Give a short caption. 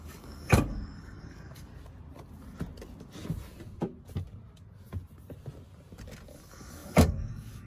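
Knocks and clicks from the rear seat and interior trim of a car being handled.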